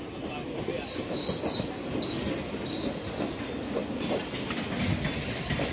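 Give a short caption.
Passenger coaches of an arriving express train rolling past the platform, their wheels clacking and rumbling over the rail joints.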